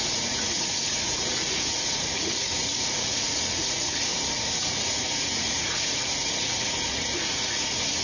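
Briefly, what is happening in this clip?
Bathroom tap running steadily into a sink while a soapy towel is rinsed under it to wash the soap out.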